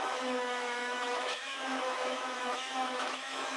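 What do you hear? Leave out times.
Handheld immersion blender running steadily in a pot of butternut squash soup, pureeing it with an even motor hum.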